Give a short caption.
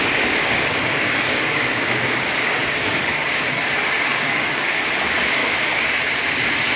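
Märklin model trains running on the layout: a steady rushing noise of small metal wheels rolling on the track.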